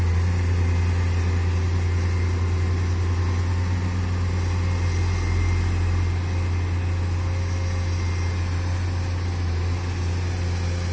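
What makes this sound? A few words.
excavator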